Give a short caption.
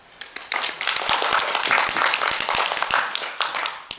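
Small audience applauding.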